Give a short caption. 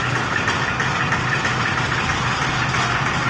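Sectional warping machine running steadily, its drum unwinding nylon warp yarn onto a weaver's beam.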